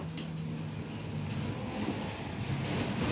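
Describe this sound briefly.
City bus heard from inside the passenger cabin: engine and road noise running loud and steady, with frequent small rattles and knocks.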